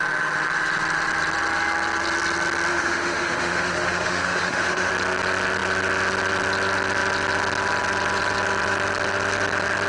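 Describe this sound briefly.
Motorcycle engine running at a steady cruise, heard from the bike itself.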